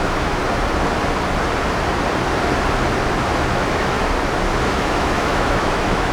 Soundscapes > Other
Multiple foghorns can be heard, all quite distant and with a bit of natural reverb. The recorder was placed near the side of the ship, so the wash can be heard clearly too.
fog, ship